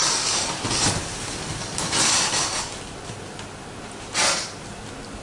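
Box cutter slicing through the packing tape on a cardboard box, in three strokes: two longer ones in the first half and a short one about four and a half seconds in.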